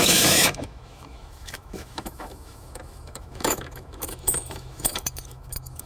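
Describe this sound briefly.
Small clicks and light metallic jingling from hand tools and a metal cargo hook being handled on trim panels.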